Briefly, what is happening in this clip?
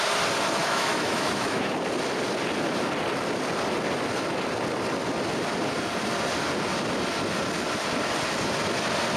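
Fendt Ideal 9T combine harvester at work threshing barley: a steady engine drone under a broad, even rushing noise from the machine.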